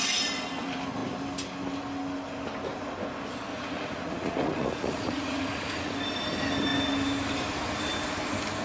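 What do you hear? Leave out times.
Network Rail test train coaches running close past on curved track, with wheel clicks over the rail joints and brief wheel squeal.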